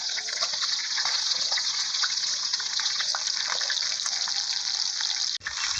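Pieces of fish frying in hot oil in a steel disc pan over a wood fire: a steady sizzle with small scattered crackles.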